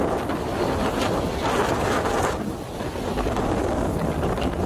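Loud wind buffeting on the microphone of a camera in a moving car, a heavy wavering rumble with road noise underneath.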